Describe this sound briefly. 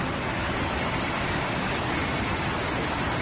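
1250 mm single-twist cabling machine for power cable running at speed behind its perforated guard, a loud, steady rushing noise with no change.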